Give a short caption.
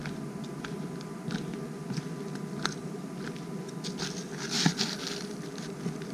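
Footsteps on dry fallen leaves and twigs: irregular small clicks and crunches.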